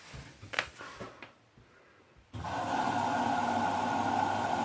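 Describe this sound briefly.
Front-loading washing machine letting cold water in through its inlet valve for the liquor-cooling step (Laugenabkühlung) of a hygiene wash.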